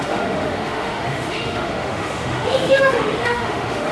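Chatter of many overlapping voices, adults and young children, with no clear words; one voice rises a little louder about three seconds in.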